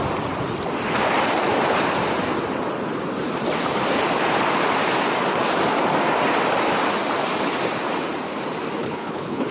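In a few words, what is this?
sea waves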